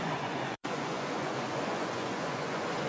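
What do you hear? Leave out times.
Shallow rocky river rushing over stones in small rapids: a steady hiss of running water.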